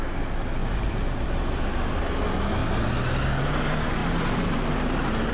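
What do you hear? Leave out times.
Road traffic on a city street: a steady rush of passing cars and heavier vehicles, with engine notes rising and falling as they pull away.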